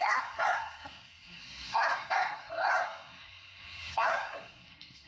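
Small dog barking at a toy helicopter in short sharp barks: two, then three, then a single bark.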